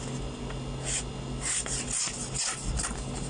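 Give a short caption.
Miniature keychain cleaver knife slicing through a sheet of paper in short, quick cuts, each a brief crisp rasp, coming in several runs with pauses between. The cuts test how sharp the tiny blade is.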